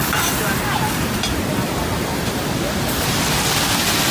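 Steady street hiss with two sharp clicks in the first second and a half, then, about three seconds in, the swelling hiss of a vehicle's tyres on wet road as it drives past.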